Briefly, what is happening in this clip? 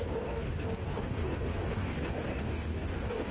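Freight train cars rolling past at trackside.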